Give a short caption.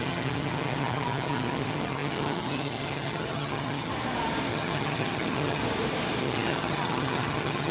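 Diesel multiple-unit express train running slowly into the platform and braking to a stop.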